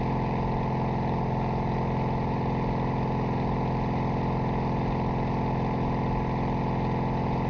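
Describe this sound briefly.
Inboard engine of a 1976 ski boat running steadily under way.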